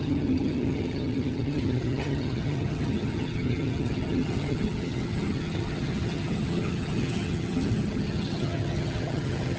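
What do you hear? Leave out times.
Abu Qir line passenger train rolling past close by, its carriages making a steady rumble on the track that grows louder.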